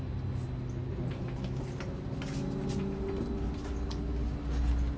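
Inside a moving city bus: the engine's steady low drone with scattered light clicks and rattles, the low rumble growing louder near the end.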